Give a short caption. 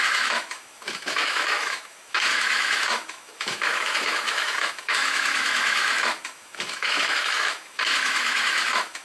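Rotary telephone dial being turned and spun back, number after number.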